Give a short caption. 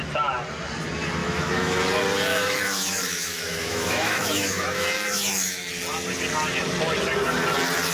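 A pack of flat-track racing motorcycles lapping the dirt oval, their engine notes repeatedly rising and falling in pitch as they go by, mixed with a public-address commentator's voice.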